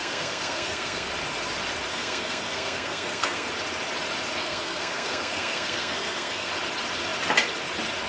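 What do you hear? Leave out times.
Food sizzling steadily in two frying pans on an electric stove, with a few light clicks over it.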